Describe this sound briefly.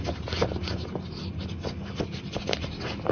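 Irregular scratchy rustling and light clicks as small long-haired dogs scrabble and nuzzle against a person's clothing, close to the microphone, with a low steady hum underneath.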